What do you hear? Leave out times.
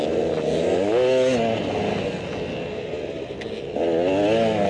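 Motorcycle engines revving hard and rising in pitch through the gears, one run after another, dropping back between them as the bikes lap the track.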